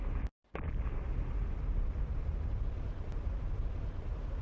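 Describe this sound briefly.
Muddy floodwater torrent rushing past.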